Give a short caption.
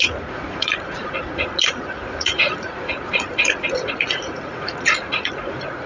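Close-miked chewing of a fried onion pakoda (onion fritter): wet mouth clicks and smacks at an irregular pace, a few of them sharp and loud.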